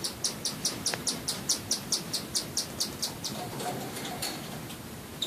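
A week-old cockatiel chick giving high, rapid begging chirps, about five a second, while a parent bends over it to feed it. The run stops a little over halfway through, followed by a couple of single chirps.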